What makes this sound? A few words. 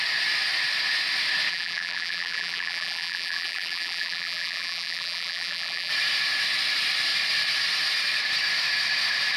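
band saw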